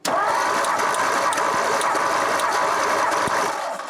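A 1960 Edsel Ranger's six-cylinder engine cranked over by its starter motor without firing, during a compression test on cylinder number two. It starts abruptly, cranks steadily for about four seconds, then stops.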